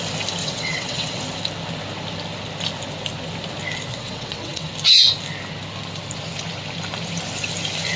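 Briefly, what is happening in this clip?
Chicken drumsticks deep-frying in hot oil in a kadai: a steady bubbling sizzle.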